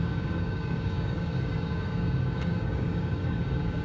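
Airbus A320 cabin noise on the ground, heard from a window seat over the wing: a steady low rumble with a few constant high whines.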